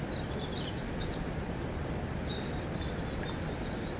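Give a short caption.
River water flowing with a steady rush, while small birds chirp now and then over it in short calls.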